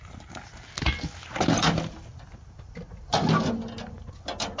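Steel wheelbarrow clanking and scraping as it is tipped and worked to empty out soil. The knocks come in a few separate bursts, two of them loud.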